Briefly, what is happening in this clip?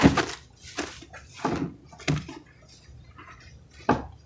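Sponges soaked in creamy pine cleaner suds being squeezed and pressed by hand in a basin: irregular wet squelches and squishes.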